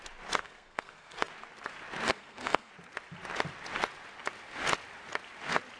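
Scattered single hand claps, a dozen or more at an uneven pace and of differing loudness, over a low murmur of a large arena crowd.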